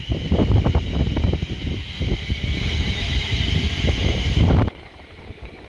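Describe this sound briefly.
Trackside train noise with wind buffeting the microphone.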